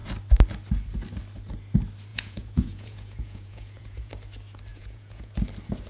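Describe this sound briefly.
Hands working soft bread dough on a silicone baking mat, dividing and shaping it into balls: soft taps, pats and the rub of dough against palms and mat.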